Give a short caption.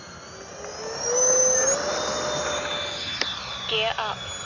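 Twin 70 mm electric ducted fans of an FMS A-10 Thunderbolt II RC jet spooling up to full power for takeoff.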